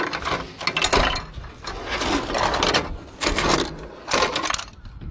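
Pieces of scrap metal (a metal tray, rods and a clamp) clinking and rattling against each other as they are gathered up by hand, in a run of irregular clanks that dies down about four and a half seconds in.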